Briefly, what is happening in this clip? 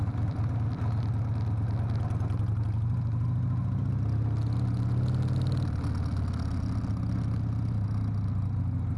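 1994 Harley-Davidson Sportster 1200's air-cooled V-twin running at low road speed on a freshly cleaned carburetor, its pitch rising and falling slightly.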